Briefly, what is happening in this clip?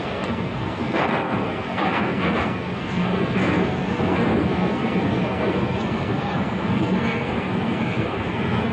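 81-722.1 metro car running through a tunnel, heard from inside the car.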